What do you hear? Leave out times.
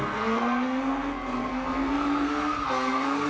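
A Nissan 350Z's V6 engine held at high revs during a burnout, tyres spinning against the pavement.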